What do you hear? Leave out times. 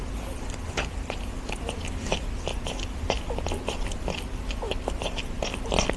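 A cat eating from a bowl.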